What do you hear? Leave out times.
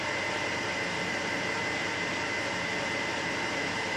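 Metal lathe running steadily while the tool faces a cylinder end plate held in the chuck, with chips flying off. It makes an even mechanical drone with a steady high-pitched whine.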